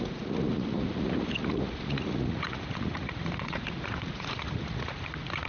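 Crinkly handling noise with scattered light clicks as thread tape is wrapped onto a stainless steel pipe nipple and check-valve fitting.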